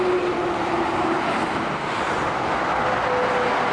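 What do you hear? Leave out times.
Steady motorway traffic noise from lorries and cars passing, mostly the rush of tyres on the road.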